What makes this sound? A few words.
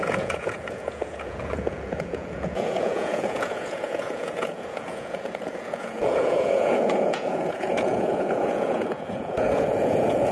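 skateboard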